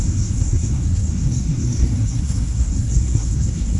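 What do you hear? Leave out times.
Night ambience on the water: a steady high-pitched insect chorus over a low rumble of water against the kayak hull.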